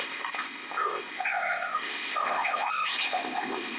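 A string of short animal calls, each rising and falling in pitch, loudest about three seconds in.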